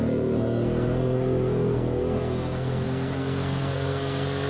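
Mitsubishi Pajero's 3.0 V6 engine running hard at high revs under load as the automatic SUV pushes through deep mud, its pitch held nearly steady with a slight fall.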